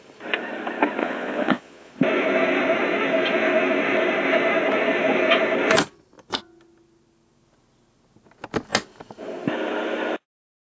Sound effects > Objects / House appliances
Cassette Tape Player Sounds
Realistic CTR-70 tape recorder/player, recorded pressing various buttons and using various functions through a Shure sm7b going into an audient evo 4. minor compression and EQ was applied.